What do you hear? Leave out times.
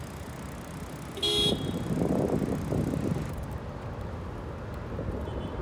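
Road traffic: a steady hum of cars moving along a busy road.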